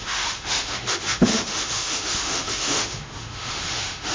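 Clay bar rubbed quickly back and forth over smooth fiberglass gel coat, a steady scrubbing rasp as it lifts embedded black specks of rust.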